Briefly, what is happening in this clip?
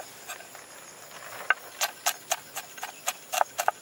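Cleaver chopping garlic and shallots on a wooden cutting board: a few single knocks.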